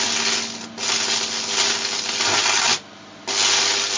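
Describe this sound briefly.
High-voltage arc from two microwave oven transformers at about 4200 volts crackling through a wet scouring sponge, over a steady transformer hum.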